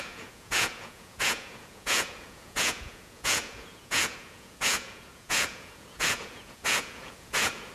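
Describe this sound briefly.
Kapalabhati breathing.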